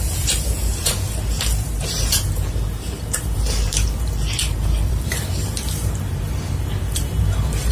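Close-miked eating sounds of chicken fried rice eaten by hand: wet chewing with sharp mouth clicks coming every half second or so at irregular intervals, over a low steady hum.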